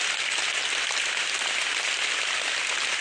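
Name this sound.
rain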